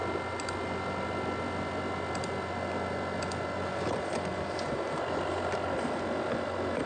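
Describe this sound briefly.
ASUS X543UA laptop's cooling fan running loud and steady with a whine, a sound likened to a jet engine, with scattered sharp clicks over it.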